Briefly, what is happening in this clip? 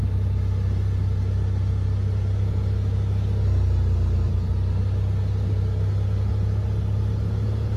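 CFMoto ZForce 950 side-by-side's engine running as it drives along a paved road, heard from the driver's seat: a loud, steady low drone that shifts slightly a few times as the throttle changes.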